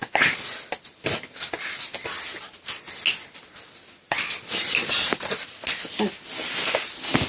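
Golden doodle puppy mouthing and licking a person's face and hand up close: irregular small clicks and soft hissy rustles.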